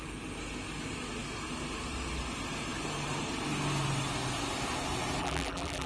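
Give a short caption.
Heavy diesel engines, those of a bogged-down loaded Fuso 6x2 dump truck and the excavator towing it out, running and revving in repeated surges that rise and fall in pitch.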